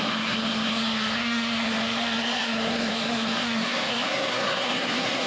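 Pro Stock pulling tractor's turbocharged diesel engine running flat out under load as it drags the sled, a loud steady drone. Near the end the throttle comes off, the sound drops and the engine note starts to fall.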